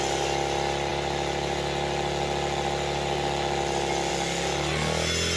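Dirt bike engine idling steadily close to the microphone, its pitch shifting briefly about four and a half seconds in.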